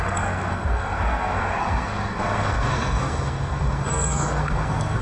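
Outdoor ambience with the low steady rumble of a distant vehicle engine. A single short, high, falling chirp comes about three and a half seconds in, and a sharp click comes near the end.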